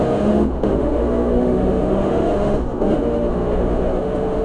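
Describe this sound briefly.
Yamaha RXZ 132 cc single-cylinder two-stroke engine pulling away and riding on.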